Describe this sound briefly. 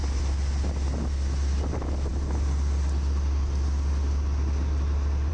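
Moving auto-rickshaw heard from inside its open cabin.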